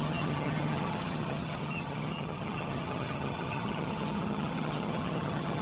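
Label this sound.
bulldozer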